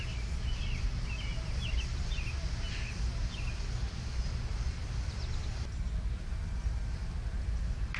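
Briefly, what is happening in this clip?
Outdoor ambience: a steady low rumble of wind on the microphone, with small birds chirping through the first two-thirds.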